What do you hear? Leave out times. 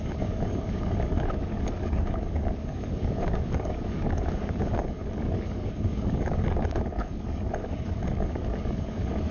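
Mountain bike rolling fast down a gravel and rocky trail: a steady rumble of knobby tyres on loose stones and wind on the microphone, with frequent short knocks and rattles as the bike hits rocks.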